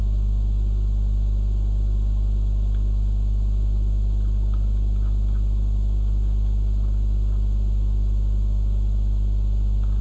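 Steady electrical mains hum, a low 50 Hz drone with its overtones, with a few faint clicks scattered through it.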